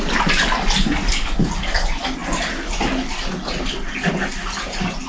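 Water running from a tap into a sink while three dogs drink from it, with a steady stream of quick, irregular lapping and splashing.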